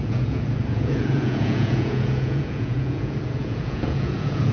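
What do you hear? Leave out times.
Street traffic of passing motorbikes and scooters: a steady low engine rumble with no break.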